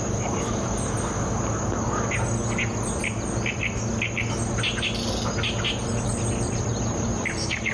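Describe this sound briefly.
Insects trilling steadily at a high pitch.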